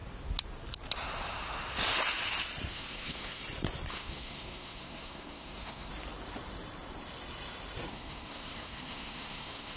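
Panda Lucky Star fountain firework: two sharp clicks, then about two seconds in it ignites with a loud burst of hiss that settles into a steady, fainter hiss as it burns.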